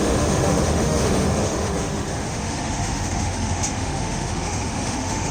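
John Deere 5310 tractor-mounted combine harvester running steadily while harvesting corn: the tractor's diesel engine working under load with the harvester's threshing mechanism turning.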